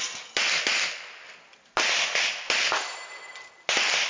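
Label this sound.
gunshots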